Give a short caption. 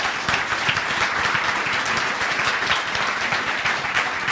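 An audience applauding.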